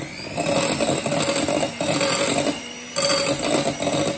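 Handheld electric mixer switching on and running, its beaters whirring through runny buttercream frosting to work in added cornstarch and thicken it. The sound drops briefly about three seconds in, then picks up again and eases near the end.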